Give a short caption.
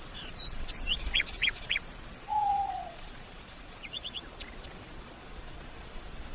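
Wild birds calling over a steady background hiss.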